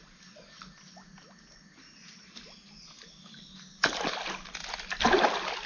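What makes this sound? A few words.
fish splashing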